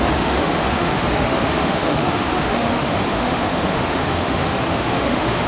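Rushing mountain river rapids: white water pouring over boulders, a steady, even rush of water.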